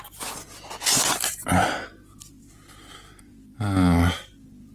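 A man lets out one short voiced sigh about four seconds in. A brief rustle comes about a second in.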